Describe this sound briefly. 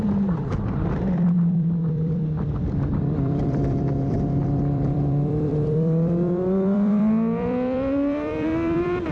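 Honda CBR600RR inline-four engine running hard on track, under a steady rush of wind noise.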